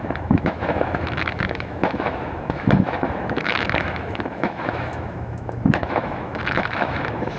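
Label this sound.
fireworks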